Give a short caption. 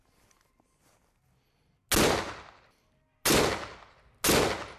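Zastava M59/66 semi-automatic rifle in 7.62×39 mm fired in rapid succession, about twenty shots emptying its 20-round magazine.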